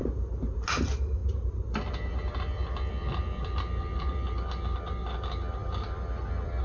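A sharp click, then about a second later a small electric gear motor starts and runs steadily with a whine as it slowly folds down a motorized side table.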